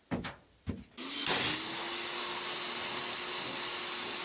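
A few knocks, then about a second in a pressure washer starts. Its motor rises briefly in pitch to a steady hum under the loud, even hiss of the high-pressure water spray striking the golf cart's roof.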